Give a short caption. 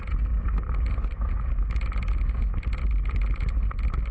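Wind rumbling over a GoPro's microphone on a mountain bike riding a rough dirt and gravel track, with crunching and rattling from the tyres and bike over stones.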